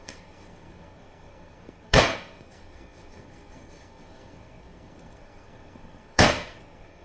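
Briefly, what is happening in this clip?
Heavy meat cleaver chopping into raw lamb rib bones to crack them.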